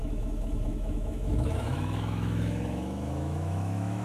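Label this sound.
truck exhaust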